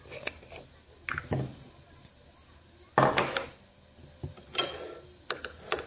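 A glass salt jar being handled: its lid opened and salt tipped out toward a bowl, heard as a few short clicks and knocks with one louder rattle about three seconds in.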